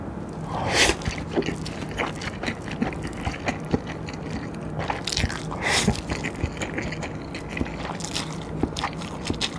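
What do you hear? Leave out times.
Close-miked eating of cheese-covered instant ramyeon noodles: wet chewing and mouth clicks throughout, broken by a few louder slurps of noodles.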